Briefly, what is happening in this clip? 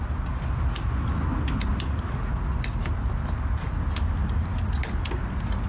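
A hand-lever grease gun being pumped stroke after stroke into the blade-spindle grease fitting of a mower deck.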